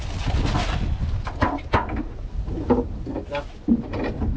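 Steady low rumble of a boat's engine with wind on the microphone, broken by several short knocks and splashes as a long-handled dip net is worked through the water of a live-bait well.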